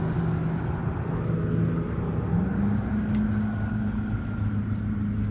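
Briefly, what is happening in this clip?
An engine running steadily with a low hum.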